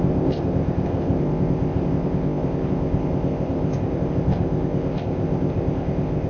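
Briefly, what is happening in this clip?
Steady roar inside a Boeing 777-300ER airliner cabin in flight, from engine noise and airflow over the fuselage, low and unchanging. A few faint clicks sound through it.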